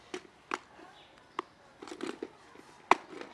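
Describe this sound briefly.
A plastic food container being handled and tapped on asphalt: a series of sharp plastic clicks and knocks.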